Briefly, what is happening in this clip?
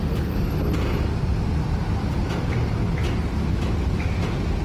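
Medium-size coach's diesel engine running as it drives slowly onto a ferry's loading ramp: a steady low rumble with a few faint knocks.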